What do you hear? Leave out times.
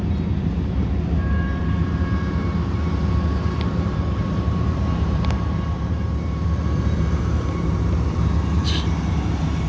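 Steady low diesel rumble of heavy traffic and an approaching freight train at a railroad grade crossing.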